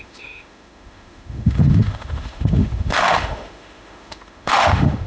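Two shotgun shots about a second and a half apart, each a sharp crack with a short echoing tail, fired at a pheasant flushed from a Brittany's point.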